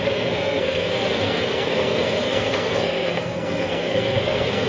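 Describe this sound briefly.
Model CC201 diesel locomotive running along the layout's track, giving a steady mechanical whir of its motor and gearing.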